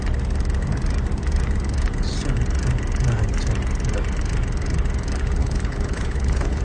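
Fishing reel being wound steadily to bring the line up from the bottom, with a regular ticking of about three clicks a second, over a steady low rumble.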